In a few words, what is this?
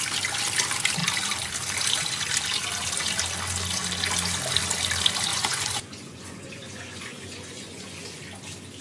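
water tap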